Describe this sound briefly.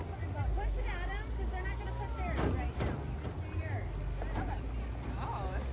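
Children's voices talking and calling out over a steady low rumble.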